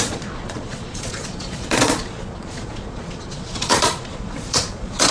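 Packing tape ripping off the roll in short pulls, about five across the stretch with the last the loudest, as it is run and pressed onto a cardboard box.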